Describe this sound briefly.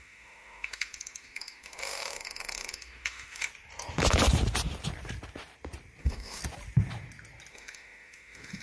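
Scattered knocks, rubs and bumps from a phone being handled while the net is held.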